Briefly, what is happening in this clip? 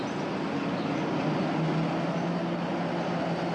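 SNCB class 23 electric locomotive passing slowly at close range with its passenger coaches: a steady hum from the locomotive over the noise of wheels on the rails.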